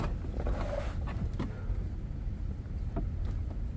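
A handful of light clicks and rustles from plastic wiring-harness connectors and wires being handled and pulled apart, over a steady low rumble.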